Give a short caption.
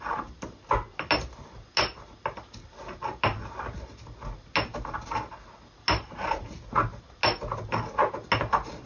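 Pestle crushing pimento (allspice) berries in a mortar.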